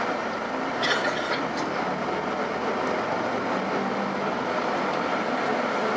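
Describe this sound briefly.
Steady engine and road noise heard from inside a moving road vehicle.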